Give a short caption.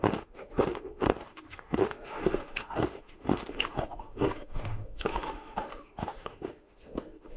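Close-up biting and crunching of a hard, frost-covered frozen chunk, with chewing between bites.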